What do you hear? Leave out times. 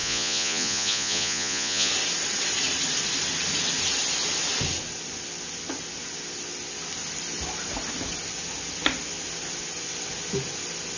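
Diced russet potatoes sizzling in olive oil in a nonstick frying pan.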